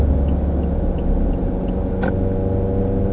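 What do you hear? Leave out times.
Car engine and road noise heard inside the cabin.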